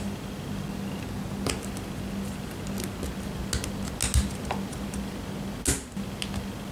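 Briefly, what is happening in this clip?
Lego Technic pieces pressed together by hand.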